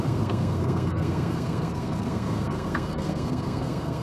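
An engine idling steadily with an even low hum.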